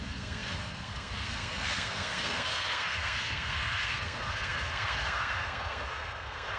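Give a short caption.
Boeing 737-800's twin CFM56-7B turbofan engines during the landing rollout.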